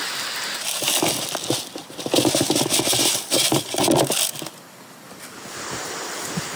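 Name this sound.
pouring food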